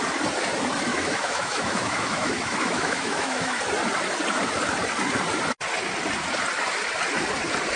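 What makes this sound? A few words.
water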